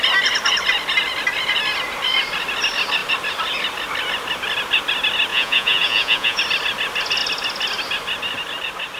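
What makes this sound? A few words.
birds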